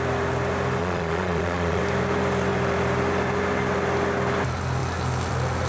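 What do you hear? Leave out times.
Compact tractor with a front-mounted mower running steadily as it cuts weeds and grass between rows of bushes: a constant engine drone.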